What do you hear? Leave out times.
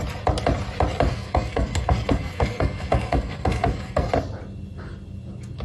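Wire whisk beating a thick cream mixture in a nonstick pot.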